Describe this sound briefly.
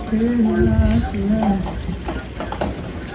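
Rain falling steadily outside an open window, a soft even patter, with a faint voice in the background. A few light clicks come from a casement window's crank handle being turned by hand.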